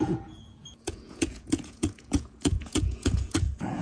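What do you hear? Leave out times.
Wire whisk beating cake batter in a glass bowl.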